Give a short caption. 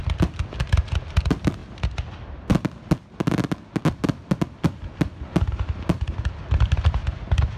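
Fireworks finale.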